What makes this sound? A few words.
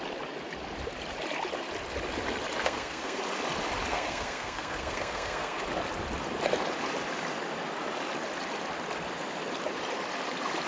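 waves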